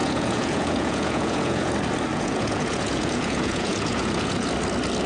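Chance Vought F4U-4 Corsair's Pratt & Whitney R-2800 radial piston engine running at taxi power, the propeller turning, as the aircraft taxis past; loud and steady.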